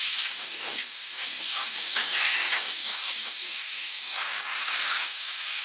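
Compressed-air blow gun blasting air over a mower deck and its pulleys, a loud steady hiss that wavers a little as the nozzle moves.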